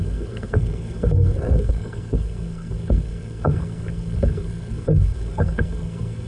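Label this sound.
water lapping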